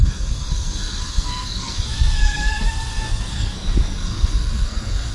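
Engine and gearbox being lowered slowly on a jack: a faint wavering squeal and a few low knocks over a steady hiss.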